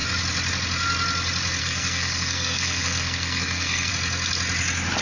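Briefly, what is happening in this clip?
Steady low hum of a Komatsu PC75US mini excavator's diesel engine running as the machine slews and works.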